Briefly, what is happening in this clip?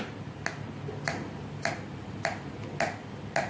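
A knife clicking against the bottom of a glass baking dish as it cuts down through a chilled, chocolate-glazed sheet cake.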